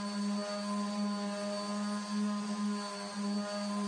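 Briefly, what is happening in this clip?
A motor running steadily with a strong, even hum.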